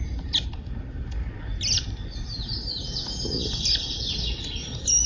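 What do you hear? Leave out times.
Wild birdsong played back through a laptop's speakers: many high chirps and trills from several birds.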